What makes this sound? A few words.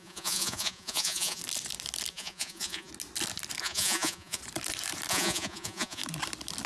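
card pack wrapper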